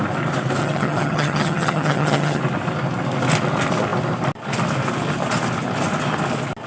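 A pot of fish broth boiling on the stove, a steady rushing, bubbling noise that cuts out briefly twice.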